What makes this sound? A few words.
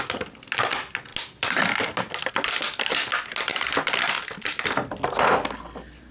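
plastic bag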